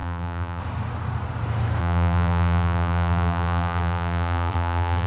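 Motor-vehicle rumble, low and steady, that grows louder about one and a half seconds in and eases off again, as a vehicle passing by does.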